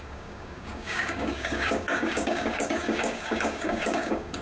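Steel spoon stirring and scraping thick cooked chana dal and sugar inside a stainless steel pressure cooker pot: a quick run of metal clinks and scrapes starting about a second in.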